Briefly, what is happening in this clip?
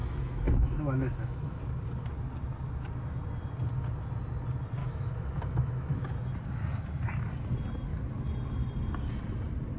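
Cabin noise of a BMW 2 Series M Sport petrol car driving in traffic: a steady low rumble of road and engine.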